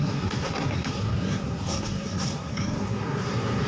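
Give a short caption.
Short metallic clicks and knocks from parts being fitted into a Honda Beat FI scooter's open CVT case, as the driven pulley and clutch assembly is put onto its shaft. A steady low rumble runs underneath.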